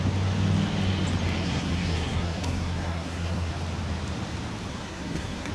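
Low steady hum from a PCC streetcar, fading about two-thirds of the way through, with wind noise on the microphone.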